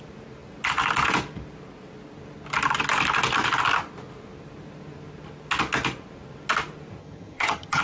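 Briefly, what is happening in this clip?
Keys of a Corsair mechanical gaming keyboard being pressed.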